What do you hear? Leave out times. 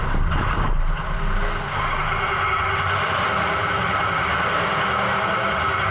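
Demolition derby car's engine running and revving, heard from inside the stripped-out cabin, with a few sudden knocks of metal-on-metal hits.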